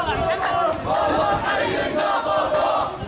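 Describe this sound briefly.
Large crowd of men chanting protest slogans loudly in unison, in long held phrases with short breaks between them.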